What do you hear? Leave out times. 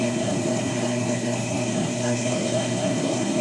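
A steady electrical hum, unchanging in pitch and level, with no sound of stitching.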